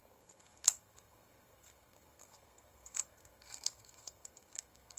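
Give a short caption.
Sheet of origami paper being folded and pinched into creases by hand: irregular soft crinkles and small crisp clicks.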